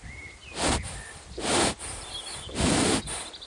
Horse sniffing. Recorded with a Tascam DR-40x